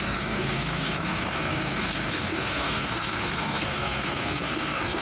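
Steady high-pitched drone of insects in chorus, slightly pulsing and unbroken, over a soft background hiss.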